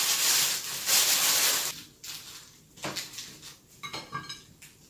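Rustling of small treat bags being handled: two long rustles in the first two seconds, then a few fainter, shorter handling sounds.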